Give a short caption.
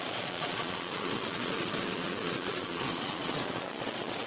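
Helicopter engine and rotor noise heard from inside the cabin, running loud and steady.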